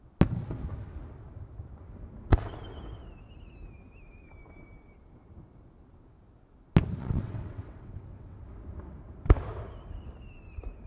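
Aerial firework shells booming over a fireworks display: four sharp reports in two pairs a couple of seconds apart, each trailing off in a long rolling echo. A thin high whistle slides slowly down in pitch after the second and fourth reports.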